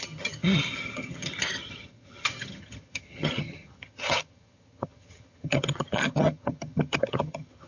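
Irregular clicks, knocks and rustling handling noises, growing into a dense run of loud knocks and rustles about six to seven and a half seconds in.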